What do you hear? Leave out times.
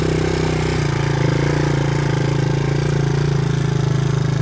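Yamaha Moto 4 quad's single-cylinder four-stroke engine running under way.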